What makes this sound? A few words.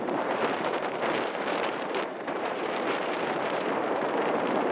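wind noise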